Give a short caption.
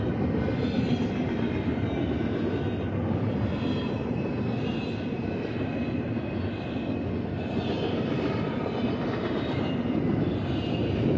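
Loaded double-stack intermodal well cars rolling past.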